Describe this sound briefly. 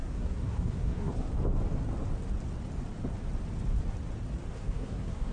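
Heavy rain falling steadily, with thunder rumbling low several times.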